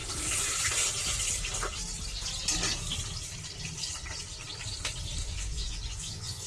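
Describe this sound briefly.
Sliced onions and green chillies hitting hot oil in a pressure cooker.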